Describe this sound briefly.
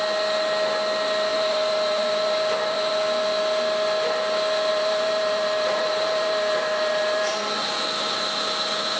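Hydraulic winch test stand running: the pump and hydraulic drive give a steady mechanical whine of several held tones over a rushing noise.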